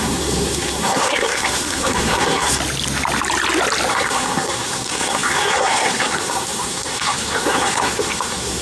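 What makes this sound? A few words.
kayak paddle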